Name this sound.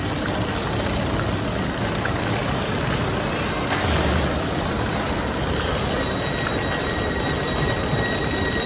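train station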